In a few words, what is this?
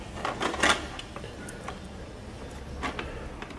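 screws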